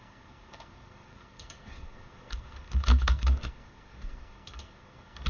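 Computer keyboard typing: short runs of keystrokes, the densest burst about two and a half seconds in and another near the end.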